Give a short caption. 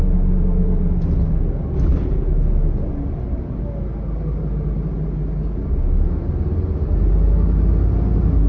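Scania N230UD double-decker bus's five-cylinder diesel engine and drivetrain, heard from inside the passenger saloon as a steady low drone.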